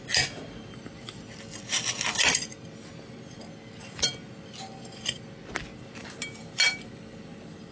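Table knife cutting through a custard tart's Biscoff biscuit crust and knocking against the plate: a few sharp clicks and knocks, the loudest about half a second in, around two and a half seconds and near seven seconds, with smaller ticks between.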